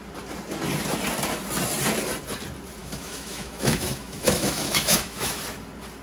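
Plastic stretch wrap being cut open and pulled off a cardboard box: crinkling and rustling, with a run of sharp crackles in the last two seconds.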